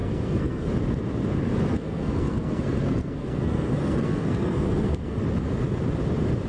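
Wind noise rushing over the microphone on a moving motorcycle, over the running boxer-twin engine of a 2008 BMW R1200 R at road speed, a steady low rumble.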